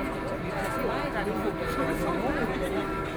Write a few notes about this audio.
In the Square, Church bells, A lot of tourists